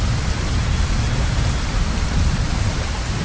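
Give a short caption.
Heavy rain falling in a steady hiss, with low rumbles that swell and fade several times.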